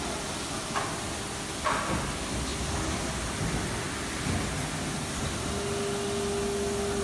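Automatic plastic-cutlery packaging machine and factory machinery running with a steady mechanical hiss, a light knock a little over half a second in and a louder clack about one and a half seconds in. A steady low tone sounds for about a second and a half near the end.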